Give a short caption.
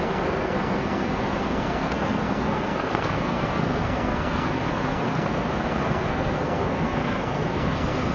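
Fire truck engines running steadily, a constant low drone under a continuous rushing noise.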